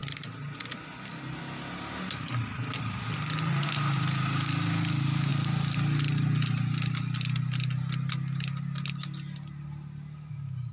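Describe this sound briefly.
Socket ratchet clicking in short runs as the rocker-arm shaft bolts on a Mitsubishi L300 diesel cylinder head are tightened a little at a time against valve-spring pressure.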